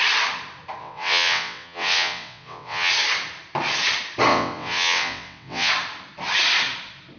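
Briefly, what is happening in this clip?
Wallpaper being smoothed onto a wall by hand.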